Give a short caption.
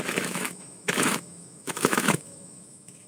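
Black plastic parcel wrapping, bound with packing tape, being torn open: crinkling and ripping in irregular bursts with short pauses in between.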